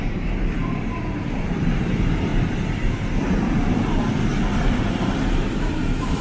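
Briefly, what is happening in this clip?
Chiba Urban Monorail suspended train running into the station alongside the platform.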